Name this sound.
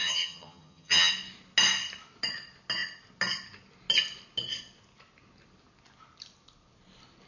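fork on plate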